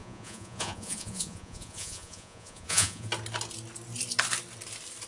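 Hands moving ingredients and containers about on a kitchen countertop: a scattering of light knocks, taps and plastic-bag rustles. A steady low hum runs underneath.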